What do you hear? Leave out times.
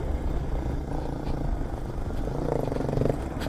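Off-road motorcycle engine running under load.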